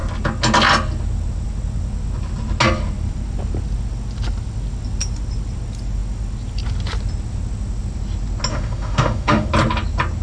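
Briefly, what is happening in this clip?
Steel grab-hook mount plates, bolts and nuts clinking and jangling as they are handled, in a few short clusters of sharp metal clinks.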